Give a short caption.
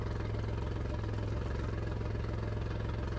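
Outboard motor idling steadily, running on fresh water fed through a flushing muff over its lower-unit water intake to flush out the salt after use in seawater.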